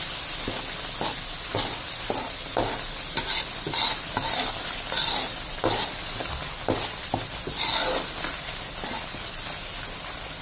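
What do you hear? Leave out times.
Thick ground chili spice paste sizzling as it fries in a metal wok, stirred with a metal ladle that scrapes and clinks against the pan at irregular moments. The paste is being sautéed with lemongrass, galangal and leaves until fragrant and cooked.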